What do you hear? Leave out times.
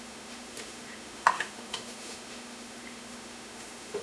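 Light clicks and knocks of food being dropped into a stainless steel pot.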